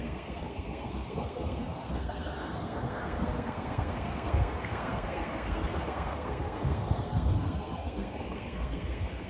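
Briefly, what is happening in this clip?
Steady rush of river water flowing over rocky shallows.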